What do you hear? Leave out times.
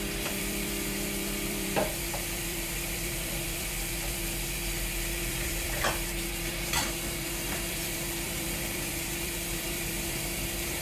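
Dishes being washed by hand: scattered clinks and clatters of dishware over a steady hiss and low hum.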